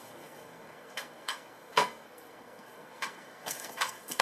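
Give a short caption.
Scattered light metallic clicks and knocks from a car amplifier's metal cover and parts being handled and lifted off on the bench.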